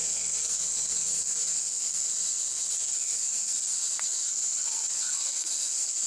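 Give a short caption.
Steady high-pitched insect chorus.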